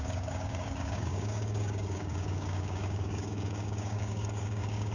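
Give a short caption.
Naturally aspirated 454-cubic-inch LS Warhawk V8 in a drag-race pickup, running loud and being revved.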